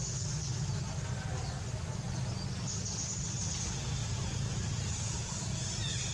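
Outdoor ambience of insects trilling in high, pulsed bursts about a second long, three times, over a steady low rumble. A faint falling whistle, like a bird call, comes about five and a half seconds in.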